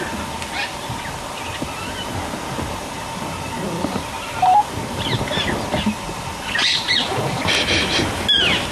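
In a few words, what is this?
animal calls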